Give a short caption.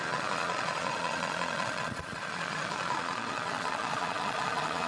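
Ford F450's 7.3-liter V8 turbo diesel idling steadily.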